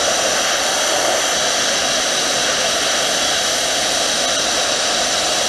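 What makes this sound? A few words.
plasma cutter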